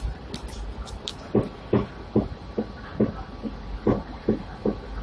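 A series of short, dull knocks and thumps at an uneven pace, about two or three a second, inside a tram car standing at a stop. They die away near the end.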